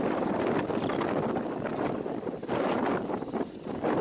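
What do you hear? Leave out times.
Wind buffeting the microphone in uneven gusts on an open boat deck.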